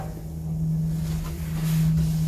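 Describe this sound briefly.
Inside a KONE passenger lift car: a steady low hum, with a few faint knocks and a soft door-like clunk.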